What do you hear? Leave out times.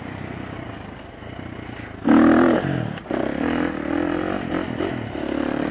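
Dirt bike engine riding a rough bush track, revving up and easing off with the throttle in repeated bursts, with knocks and clatter from the bike over bumps.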